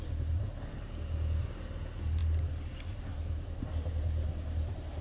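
Motor vessel's engine running, a deep low rumble that swells and fades about once a second over a steady hum.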